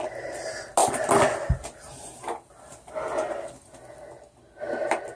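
A small candy wrapper being handled and unwrapped by hand: scattered crinkles and clicks, the sharpest pair about a second in, then softer rustling.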